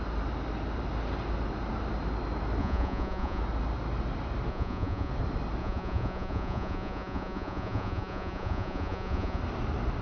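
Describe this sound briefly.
Steady outdoor background noise: a low rumble under a broad hiss, like distant traffic and harbour machinery, with no distinct event.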